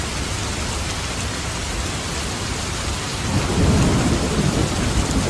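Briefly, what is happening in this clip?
Heavy rain falling steadily.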